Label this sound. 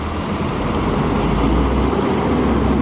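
fire engine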